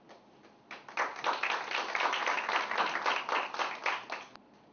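Audience clapping, a dense round of applause that starts about a second in and dies away near the end.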